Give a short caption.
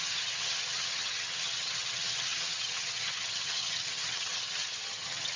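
Flour-coated chicken pieces deep-frying in a wok of hot oil: a steady sizzle with no letup.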